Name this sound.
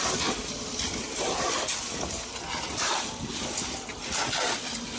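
shovel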